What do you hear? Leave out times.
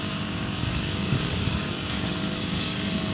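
Engine of a motorized crop sprayer running steadily in a rice paddy.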